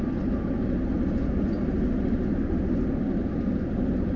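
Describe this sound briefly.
St. Petersburg metro train heard from inside the passenger car.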